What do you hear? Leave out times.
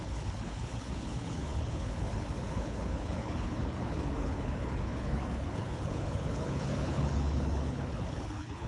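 Steady low rumble of a bicycle ride along brick paving beside a busy road: wind on the microphone, tyre noise and road traffic passing.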